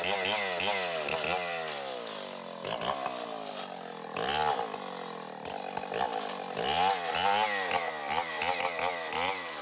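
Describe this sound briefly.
Stihl 070 two-stroke chainsaw held at high revs.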